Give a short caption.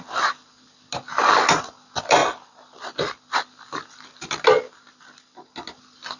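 Small screwdriver tapping, scraping and prying at the plastic housing and circuit board of an automatic transfer switch.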